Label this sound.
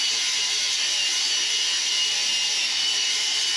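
power tool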